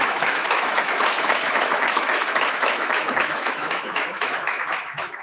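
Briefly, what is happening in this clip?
Audience applauding.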